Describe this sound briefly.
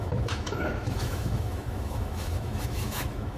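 A few light clicks and taps of small objects being handled on a workbench, over a low steady room hum.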